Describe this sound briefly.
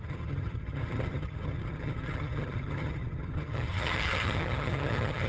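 Freefall wind rushing over a skydiver's camera microphone: a loud, steady, deep buffeting noise.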